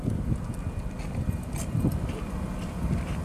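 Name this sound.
train horn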